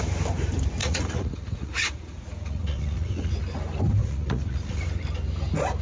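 Boat motor running with a steady low hum, with scattered knocks and clicks of gear on the boat.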